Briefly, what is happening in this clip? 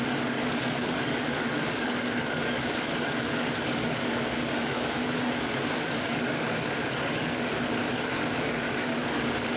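Ring spinning frames running in a spinning mill hall: a steady, unbroken machine whir and hum with a constant mid-pitched drone and a thin high whine over it.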